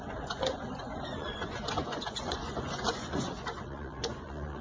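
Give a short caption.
Car running, heard from inside the cabin: a steady low engine and road hum with scattered small clicks and rattles.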